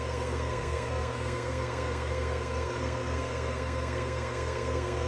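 Steady running hum of a Fanuc Robodrill CNC mill, its spindle spinning a wobbler-style edge finder, with a steady whine over a low, slightly fluttering drone.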